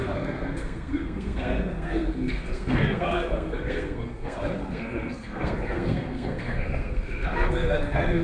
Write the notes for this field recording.
Walking in and outside the gallery space, Birdsong, Traffic Sound